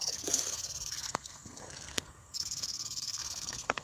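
Feet wading and splashing through shallow water, with a high-pitched electrical buzz from a backpack electrofishing shocker cutting in and out as it is switched on and off to stun fish. A few sharp clicks.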